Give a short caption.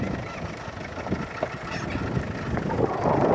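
A car moving slowly over a rough dirt track, heard from inside the cabin, with wind buffeting the microphone in irregular gusts.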